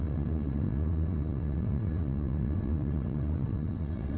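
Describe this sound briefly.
Steady cabin noise inside an Embraer ERJ-145 regional jet on approach: a loud low rumble of its rear-mounted turbofan engines and the airflow.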